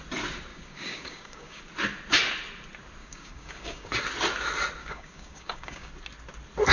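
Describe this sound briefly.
A diesel unit injector being twisted and pushed by hand into its seat in the cylinder head against the grip of its lubricated seals: quiet scattered clicks, knocks and rubbing of metal parts. A few short, effortful breaths are heard now and then.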